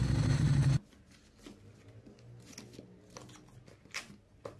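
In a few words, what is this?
camera bag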